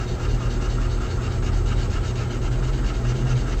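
Blue colored pencil shading lightly across paper, a faint steady scratching as the pressure eases off, over a low steady hum.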